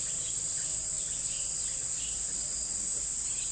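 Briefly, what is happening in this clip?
Forest insects droning steadily at a high pitch.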